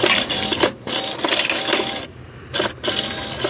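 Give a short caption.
Small electric motor inside a whack-a-mole cat toy whirring in short spells, stopping and starting again several times as it pushes feather wands in and out of the box's holes.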